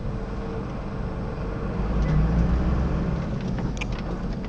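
Delivery truck's diesel engine running, heard from inside the cab as a steady low rumble that swells about two seconds in as the truck pulls forward in slow traffic. A few light clicks come near the end.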